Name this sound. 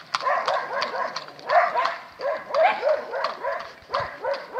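dog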